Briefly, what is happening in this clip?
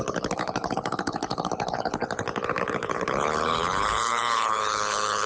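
Small minibike engine revving up and down, its rear wheel spinning on a car door panel laid on the pavement.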